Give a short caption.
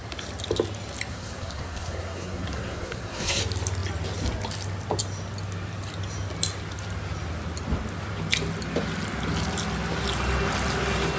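Moist eating sounds of rice and curry eaten by hand: chewing, lip smacks and fingers squishing rice on metal plates, heard as many scattered short clicks over a faint low hum.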